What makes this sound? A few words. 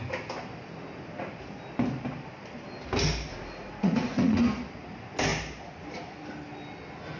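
kitchen items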